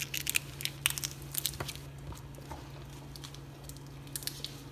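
Crinkly plastic candy wrapper handled in irregular short crackles and clicks as a sour candy is unwrapped, over a low steady hum.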